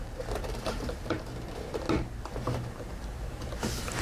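A few faint clicks and rustles of multimeter test leads and probe plugs being handled, over a steady low hum.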